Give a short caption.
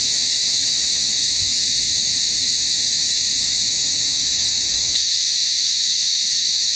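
A chorus of cicadas singing in pine trees.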